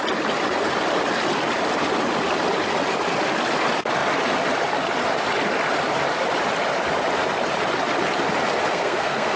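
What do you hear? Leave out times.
Shallow stream running over rocks: a steady rush of flowing water.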